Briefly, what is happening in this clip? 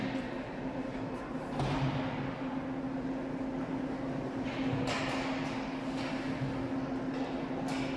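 Ice hockey game sounds in an arena: sticks and puck clacking, with occasional thumps off the boards.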